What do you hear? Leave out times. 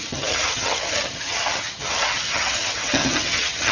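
Aluminium foil crinkling and rustling in irregular crackles as hands wrap and press it around the ends of a rolled pork roast.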